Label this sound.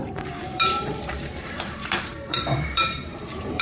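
spoon and bowl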